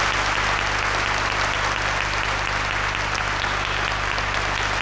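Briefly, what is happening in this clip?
Audience applauding steadily.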